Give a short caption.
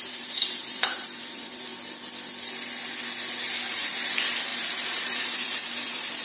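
Lumps of wheat-flour batter sizzling in hot oil in a steel pan as they are dropped in by hand, a steady frying hiss with scattered crackles.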